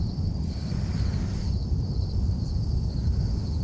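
Wind rumbling on the microphone, with a steady pulsing chorus of insects chirring high above it. About a second in comes a soft whir as the spinning reel is cranked.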